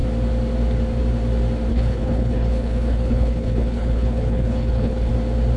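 Steady room hum from a window air conditioner running: a low drone with a few constant tones over even fan noise, unchanging throughout.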